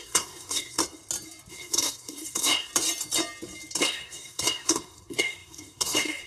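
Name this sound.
wok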